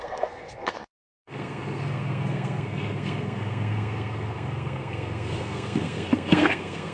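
Steady low hum in a small room, with a few light clicks and knocks near the end as a polymer Glock 19X pistol is picked up off its hard plastic case.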